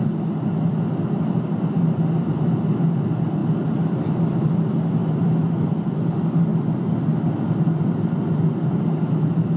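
Steady cabin noise of an airliner in flight: an even, unbroken drone of engines and rushing air, deep in pitch.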